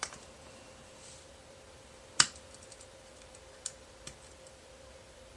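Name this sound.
lock pick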